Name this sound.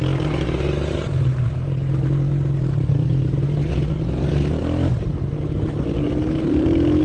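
vehicle engine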